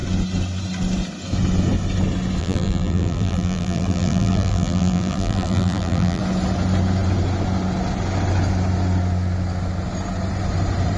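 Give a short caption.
Kubota DC-68G combine harvester running as it cuts rice: a steady loud diesel drone with a dense wash of machine noise above it.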